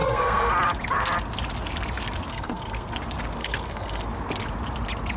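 Ducks calling: two harsh calls within the first second and a half, followed by a low background with scattered faint clicks.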